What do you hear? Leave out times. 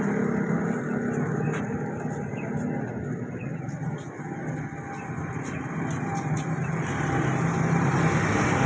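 Street traffic.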